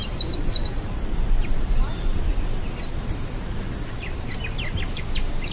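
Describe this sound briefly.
Outdoor bush ambience.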